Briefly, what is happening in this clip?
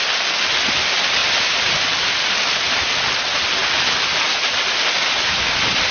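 Water of a hand-dug irrigation ditch pouring down a small waterfall over gravel and rock, a steady rushing splash.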